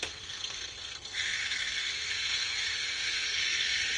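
A click, then about a second in the DCC sound decoder of a model diesel railcar comes on and plays its steady engine-running sound through the car's small speaker.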